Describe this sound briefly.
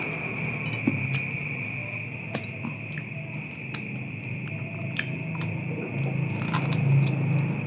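A person chewing and biting into small pieces of roasted chicken held in the hands, with scattered small crunches and clicks. A steady high-pitched tone sits in the background throughout.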